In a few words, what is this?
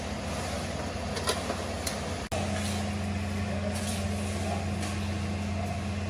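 soda cans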